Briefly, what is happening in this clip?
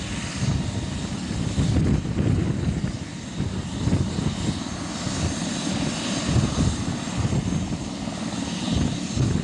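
Airbus H145 helicopter's twin turbine engines and rotors running on the ground: a steady high turbine whine over an uneven low rumble.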